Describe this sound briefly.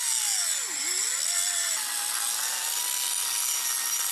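A handheld power tool running on metalwork, its motor pitch wavering as the load changes.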